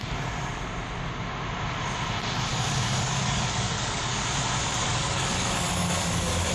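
Steady car and traffic noise with a low rumble, heard from inside a car moving slowly in dense highway traffic.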